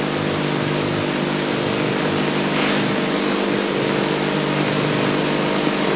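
Steady hiss with a low electrical hum, the noise floor of an old recording, unchanging throughout with no voice.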